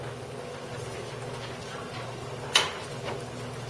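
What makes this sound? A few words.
escalator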